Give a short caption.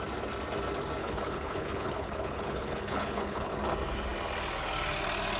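Pillar drill running steadily while a large Forstner bit bores a hole into a flat beech block.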